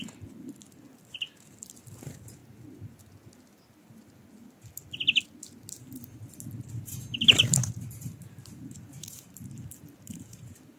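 Four short chirps from small songbirds among light clicks and taps of birds pecking and cracking sunflower seeds on a wooden feeder tray. A louder flutter with a chirp comes about seven and a half seconds in, as a second bird lands.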